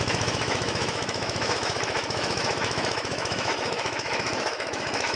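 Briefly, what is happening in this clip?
Semi-manual water-well drilling rig running, its engine driving the drill rod as it turns in the muddy borehole.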